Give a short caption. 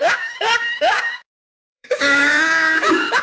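People laughing hard in a quick run of short rising bursts, mixed with voices.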